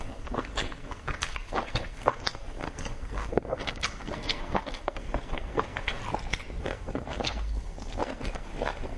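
A person chewing and biting into sauce-dipped dumplings: a dense, continuous stream of short mouth clicks and smacks.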